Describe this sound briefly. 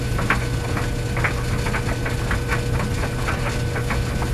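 Commercial stacked tumble dryers running: a steady low motor-and-drum hum with a faint steady whine, and irregular light clicks and taps from the load tumbling in the drum.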